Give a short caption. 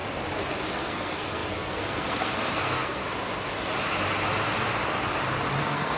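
Steady rushing wind noise.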